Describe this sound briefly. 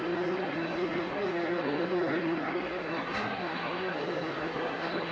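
Boeing 767-300ER jet engines running steadily at low power as the airliner taxis: a continuous rush with a held low hum in it.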